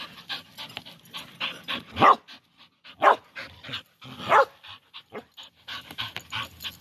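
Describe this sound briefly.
Dog panting fast and hard from rough tug-of-war play, in a quick, steady rhythm of breaths.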